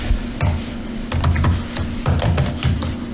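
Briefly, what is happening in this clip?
Typing on a laptop keyboard.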